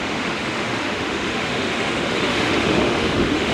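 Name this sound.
ocean waves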